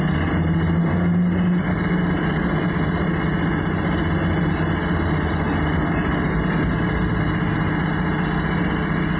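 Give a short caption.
Cabin noise of a Škoda 14Tr trolleybus on the move: a steady hum and rumble from the running gear and body.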